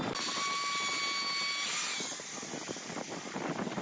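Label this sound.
power tool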